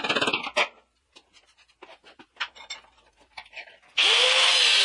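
A brief clatter of metal handling, then about four seconds in an angle grinder's cut-off wheel bites into a laminated steel knife billet: a loud, steady grinding hiss over a motor tone that wavers as the wheel is loaded.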